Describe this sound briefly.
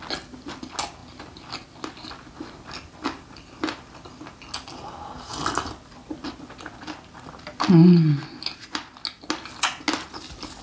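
Close-up chewing of sliced jokbal (braised pork trotter) topped with kimchi: many sharp, wet mouth clicks.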